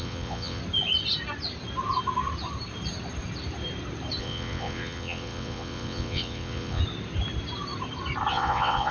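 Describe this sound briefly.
Wild birds calling over a steady, high-pitched insect drone.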